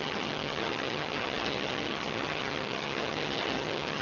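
A steady, even hiss with no distinct sounds in it.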